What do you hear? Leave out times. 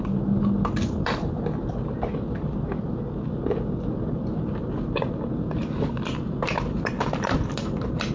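Chunks of dry clay being bitten and crunched.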